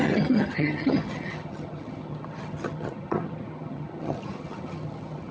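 A voice briefly at the start, then a few light, separate clicks and taps from kitchen handling, the clearest about three and four seconds in.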